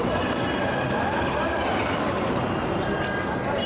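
Steady din of a busy street: traffic and background voices, with a brief high ring a little after two and a half seconds in.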